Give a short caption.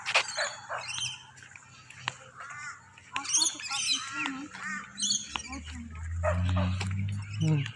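Birds chirping and calling repeatedly.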